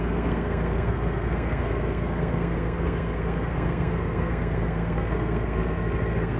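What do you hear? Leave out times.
Van's RV-4 light aircraft's piston engine and propeller droning steadily in flight, heard from inside the cockpit with air rushing past.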